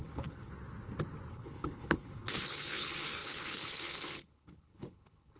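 A few light clicks and knocks of hands and a tool on a plastic mud flap. Then a cordless drill runs steadily for about two seconds, removing the mud flap's fastener in the car's wheel arch, and cuts off suddenly.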